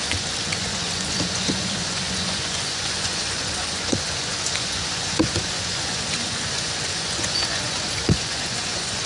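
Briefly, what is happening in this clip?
Steady rainfall, a constant even hiss.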